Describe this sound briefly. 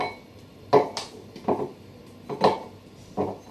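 Pieces of chocolate broken off a bar and dropped into a glass bowl: a series of sharp clinks at uneven intervals, about eight in all, each with a short ring.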